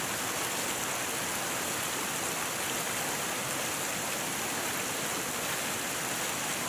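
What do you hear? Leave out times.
Fast mountain stream rushing over rocks: a steady, loud rush of water.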